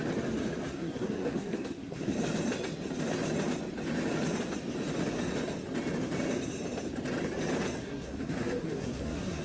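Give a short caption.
Freight cars of a long train rolling past close by: tank cars, lumber flatcars and autoracks making a steady rumble of steel wheels on the rails, with repeated clicks as wheels pass over the track.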